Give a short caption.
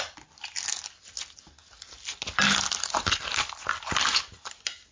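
Slime squeezed and poked by fingers, giving scattered short clicking pops and squelches.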